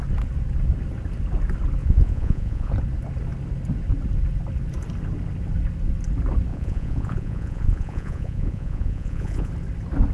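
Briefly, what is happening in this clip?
Wind buffeting the camera microphone and water lapping against a fishing boat's hull: a steady low rumble with scattered small clicks.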